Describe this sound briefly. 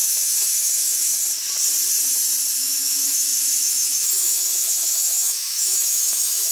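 Handheld angle grinder running, its abrasive disc grinding the steel edge of a butcher's meat cleaver: a steady high-pitched grinding hiss over the motor's whine, dipping briefly a few times.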